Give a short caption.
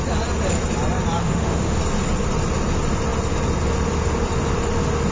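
Sleeper bus engine running at cruising speed with steady road and wind noise, heard from inside the driver's cabin.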